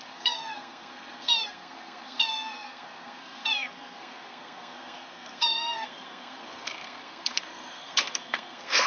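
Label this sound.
cat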